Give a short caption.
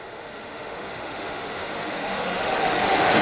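EF66 electric locomotive hauling a container freight train through a station without stopping.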